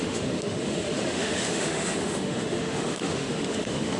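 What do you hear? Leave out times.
Steady low rush of small sea waves washing over a pebble beach, mixed with wind on the microphone.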